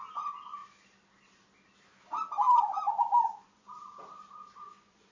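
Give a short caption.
Crossbred zebra dove (perkutut) singing.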